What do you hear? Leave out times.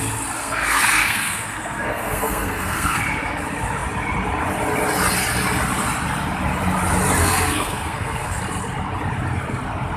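Busy road traffic: cars and motorcycles driving past, a steady hum with about five louder swells as single vehicles go by.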